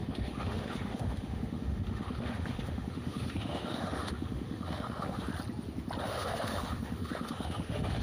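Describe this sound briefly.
Low wind rumble with shallow water lapping and splashing at the shoreline.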